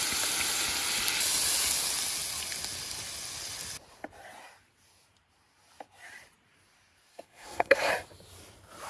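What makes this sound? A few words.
sizzling pan, knife chopping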